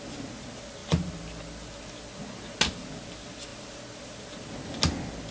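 Stack of Bowman baseball cards being flipped through by hand, one card at a time. Each card gives a short sharp snap, three of them about two seconds apart, with faint ticks between, over near silence.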